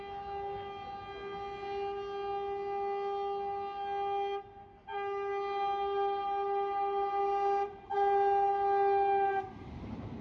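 Indian Railways train horn held in long, steady-pitched blasts as the train approaches. It breaks off briefly twice, grows louder, and stops about nine seconds in. A steady rushing noise follows.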